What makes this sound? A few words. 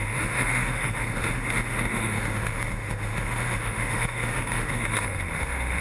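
ATV engine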